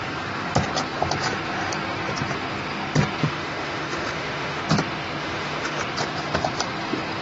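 Scattered faint clicks of a computer keyboard and mouse as a spreadsheet formula is entered, with three sharper clicks standing out at roughly two-second intervals.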